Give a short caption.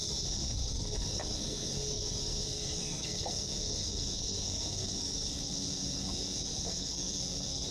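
A steady, shrill chorus of insects buzzing without a break.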